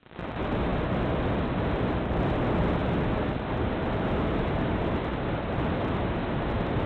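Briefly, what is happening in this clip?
Steady rush of wind and motor noise from an FPV aircraft in flight, picked up by the onboard camera microphone and carried over the analog video link, with a faint steady motor hum under the hiss.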